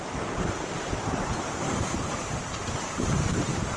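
Steady rush of wind on the microphone and water washing along the sides of a sailboat under way, with no voices.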